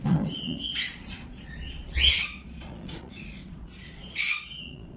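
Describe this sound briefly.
Caged parrots, ring-necked parakeets and conures, giving many short, sharp squawks and chirps in quick succession.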